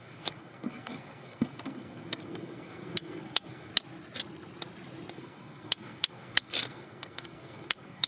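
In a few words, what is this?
hand tool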